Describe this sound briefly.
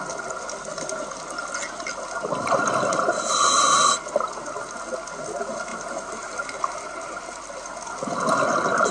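A scuba diver breathing through a regulator underwater.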